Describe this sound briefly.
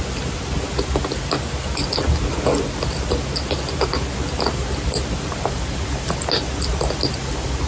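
Close-miked mouth sounds of a woman chewing frozen cream-filled milk bread: soft wet clicks and smacks scattered throughout.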